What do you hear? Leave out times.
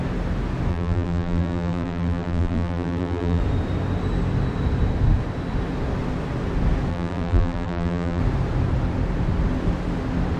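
Large workshop fan running: a steady rush of air with a low hum underneath.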